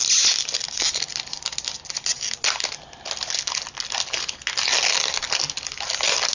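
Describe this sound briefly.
Foil Pokémon booster pack wrapper crinkling and tearing as it is pulled open by hand, in several irregular bursts with a couple of sharp clicks.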